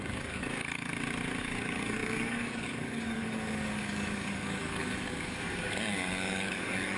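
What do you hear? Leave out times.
Motorcycle engines running at road speed with wind rushing over a helmet-mounted camera; the engine pitch rises and falls a few times with the throttle.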